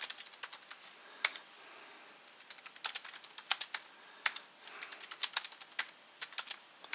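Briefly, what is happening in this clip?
Typing on a computer keyboard: quick runs of key clicks in bursts with short pauses between them.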